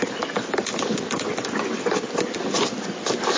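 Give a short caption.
Stylus tip tapping and scratching on a tablet's glass screen: many quick, faint clicks at an uneven pace.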